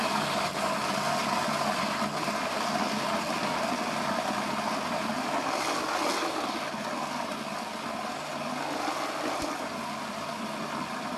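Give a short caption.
Electric pork-paste grinder, a steel-drum bowl cutter, running steadily at speed, its blades churning raw pork into a smooth paste.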